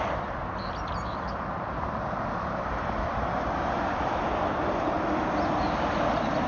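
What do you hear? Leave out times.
Steady noise of road traffic on an expressway, cars and trucks passing continuously.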